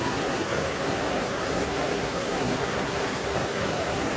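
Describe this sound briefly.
Creek water flowing steadily, an even, unbroken rush that keeps the same level throughout.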